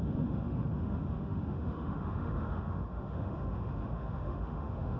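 Herzog ballast hopper cars of a freight train rolling past on the track, a steady low rumble of steel wheels on rail.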